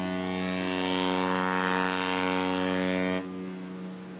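A ship's horn sounding one long, deep blast that stops abruptly about three and a half seconds in.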